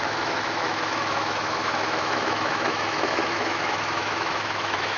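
ATV engine running at a steady low speed as the quad rolls slowly past, an even drone that holds one pitch.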